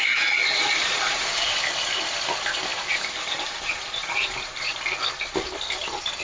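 Marinated whitebait shallow-frying in hot extra virgin olive oil in a wok, sizzling and crackling. The sizzle is loudest at the start and settles to a lighter crackle with scattered pops, with a single light knock near the end.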